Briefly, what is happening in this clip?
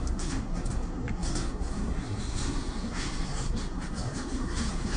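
Steady low electrical hum with frequent soft, irregular clicks and rubbing noises over it.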